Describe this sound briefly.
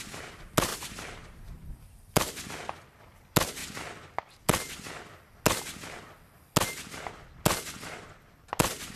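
Daewoo K1A1 5.56 mm rifle fired semi-automatically.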